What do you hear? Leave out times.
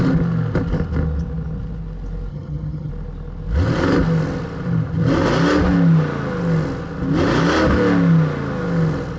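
2020 Lamborghini Urus twin-turbo V8 with a Capristo cat-back exhaust, 200-cell cats and a Stage 1 remap.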